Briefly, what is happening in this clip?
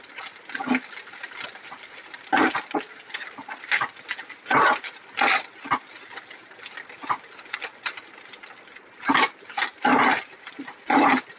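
Steel spoon stirring and scraping sliced onions, green chillies and ginger frying in oil in a nonstick kadhai, in irregular strokes with a faint steady hiss between them.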